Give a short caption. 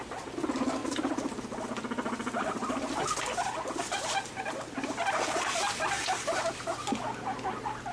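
Several guinea pigs calling in strings of short, rapid pulses while moving about and rustling in wood-shaving bedding around a metal food bowl, with scattered small clicks.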